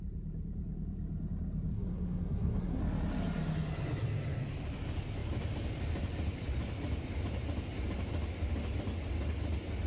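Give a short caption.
Diesel locomotive approaching and passing.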